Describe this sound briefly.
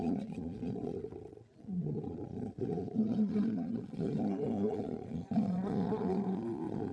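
Two male lions fighting, roaring almost without pause in loud, rough calls that rise and fall in pitch.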